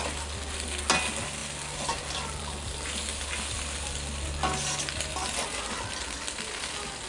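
Elbow macaroni and vegetables sizzling gently as they are stirred in a hot stainless steel pan with a metal slotted spoon, the spoon clinking sharply against the pan a few times.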